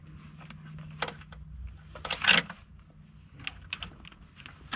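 Handling noise as a fabric cover on a tube is slid into place and hung: scattered light clicks and knocks, with one louder scraping rustle about two and a half seconds in.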